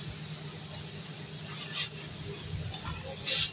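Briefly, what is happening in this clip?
Steady hiss of an oxy-fuel gas cutting torch cutting through a steel pile, over a steady low machine hum.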